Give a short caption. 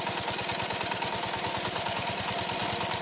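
Old single-cylinder diesel farm engine running steadily and smoothly with a fast, even beat, belt-driving an irrigation water pump.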